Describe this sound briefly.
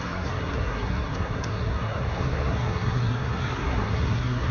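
Outdoor ambience.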